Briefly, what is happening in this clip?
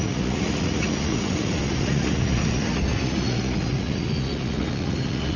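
Boeing 757-200 with Rolls-Royce RB211 engines, heard from a seat beside the wing while rolling on the taxiway after landing: a loud, steady rumble with a high engine whine.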